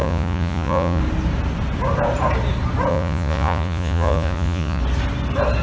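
A dog yapping in short, repeated calls, about ten over a few seconds, over a steady low rumble.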